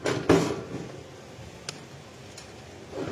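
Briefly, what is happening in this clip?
Metal clanks and rattles of a wire grill grate being lowered onto a barbecue grill and shifted into place.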